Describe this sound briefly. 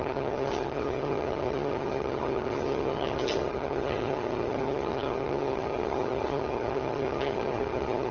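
Steady drone of a KiHa 11-100 diesel railcar heard from inside the cabin, with a constant hum and a few faint clicks.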